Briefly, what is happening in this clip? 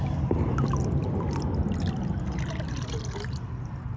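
Water sloshing and trickling in a green plastic gold pan as it is worked, with a couple of light clicks from grit or the pan.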